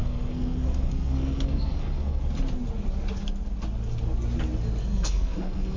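Double-decker bus under way, heard from inside on the upper deck: a steady low engine rumble whose note rises and falls as the bus pulls away and moves through traffic, with scattered light rattles from the bodywork.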